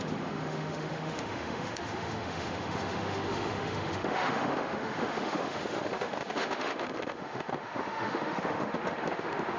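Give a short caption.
Steady engine and road noise heard inside a moving car's cabin.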